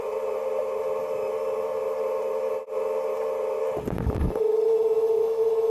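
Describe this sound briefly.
Bucket truck running with a steady mechanical whine as its aerial boom swings.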